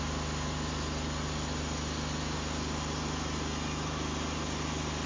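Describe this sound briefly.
Wood-Mizer LT50 portable band sawmill running steadily, its engine and band blade droning as the saw head travels along the log.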